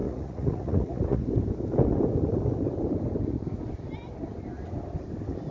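Wind buffeting a phone's microphone: a steady, gusting rumble with faint voices in the distance.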